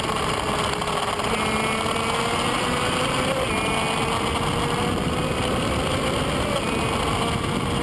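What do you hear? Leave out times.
Onboard sound of a Kreidler Van Veen 50 cc two-stroke racing motorcycle at speed, its high engine note largely buried under heavy wind rush on the microphone.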